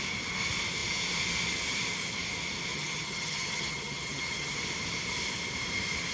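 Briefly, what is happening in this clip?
Jet engines running steadily, a constant high whine over a rushing roar with no change in pitch or level.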